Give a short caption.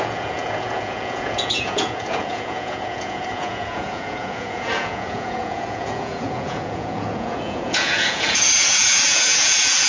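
Metal lathe running while cutting a coarse screw thread into a steel bar, a steady loud machine-and-cutting noise.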